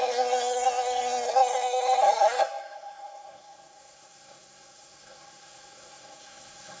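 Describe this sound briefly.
JNR Class 8620 steam locomotive No. 8630 pulling away.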